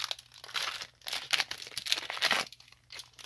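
Foil Pokémon booster pack wrapper being torn open and crinkled by hand, in irregular rustling tears with a short lull near the end.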